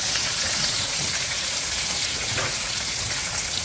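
Whole fish frying in hot oil in a wok: a steady sizzle scattered with small crackles and pops.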